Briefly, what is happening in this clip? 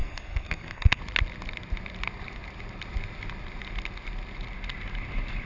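Golf cart driving along a wet road: tyres hissing through water, with many short knocks and rattles over bumps.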